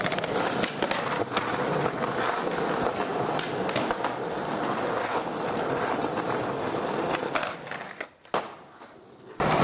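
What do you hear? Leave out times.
Skateboard wheels rolling on concrete, with sharp clacks of the board popping and landing through several tricks.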